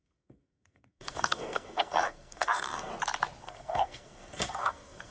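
Packed green kinetic sand crunching and crumbling as a plastic spoon cuts into it and scoops it out: a string of crisp scrapes and small clicks that starts after about a second and a half of near silence.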